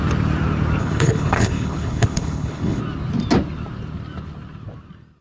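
Sheep packed in a livestock truck compartment, a few sharp knocks of hooves shifting on the deck over a steady low hum from the truck. The sound fades out shortly before the end.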